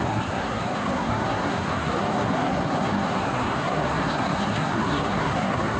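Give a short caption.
Steady rushing splash of a pond fountain's spray jet falling back onto the water, with a few faint bird chirps over it.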